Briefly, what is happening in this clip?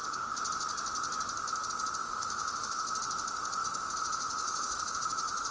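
A chorus of Brood X periodical cicadas: a continuous, even high drone with a fainter, finely pulsed buzzing layered above it.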